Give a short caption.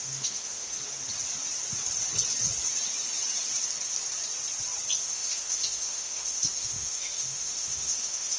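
Steady rain falling, a constant hiss of drops on the roof and the wet ground.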